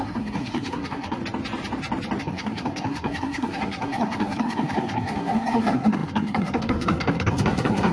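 Electric chip-slicing machine with a 180-watt motor running steadily while its rotating blade cuts produce pushed down the feed tube into crinkle-cut slices, a steady hum with a fast, even ticking of the blade.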